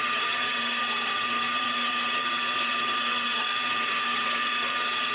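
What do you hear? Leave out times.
Electric shop machine running steadily.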